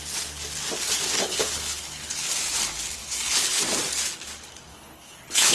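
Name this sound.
rustling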